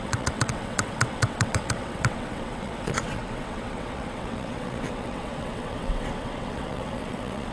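A quick run of light clicks and taps, about five a second for the first two seconds, then a steady faint hum.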